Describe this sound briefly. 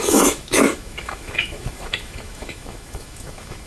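Close-miked chewing and biting of pressure-cooked, bone-in chicken in tomato sauce, with small wet clicks from fingers pulling the meat apart.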